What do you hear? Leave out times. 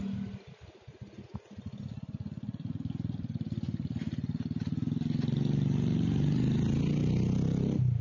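Small motorcycle engines running as motorbikes ride across a railway level crossing, their pitch rising and falling as they pass.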